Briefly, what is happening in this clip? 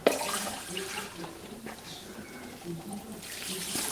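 Mezcal poured in a thin stream from height into a dried gourd bowl, splashing and frothing, in several separate pours. The blend is being aerated to check its pearling, the beads on the surface that show its alcohol strength.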